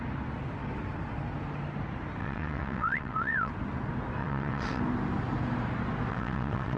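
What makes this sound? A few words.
vehicle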